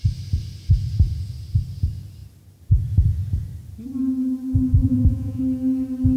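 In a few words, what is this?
music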